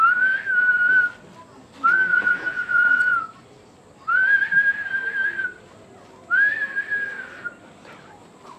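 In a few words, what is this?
whistling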